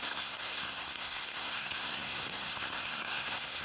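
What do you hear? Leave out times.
Stick-welding arc crackling steadily as a 7018 electrode lays a cap-pass stringer bead on a horizontal (2G) groove weld.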